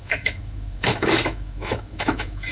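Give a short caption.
Metal parts of a dismantled electric polisher being handled on a workbench.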